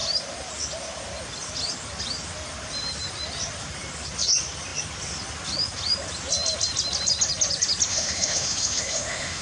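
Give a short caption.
Painted francolin calling.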